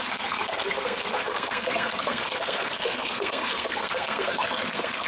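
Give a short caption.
A small stream trickling and running steadily, an even watery hiss.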